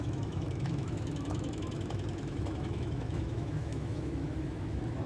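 Busy city street ambience: a steady low hum of traffic with the voices of passers-by, and a rapid faint clicking through the first few seconds.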